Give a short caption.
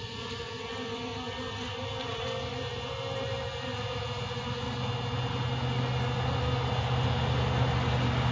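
Honeybee colony humming steadily from the cluster of worker bees on the comb.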